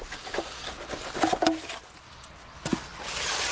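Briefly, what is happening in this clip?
Motorhome levelling ramps being taken out and handled: scattered knocks and clatter.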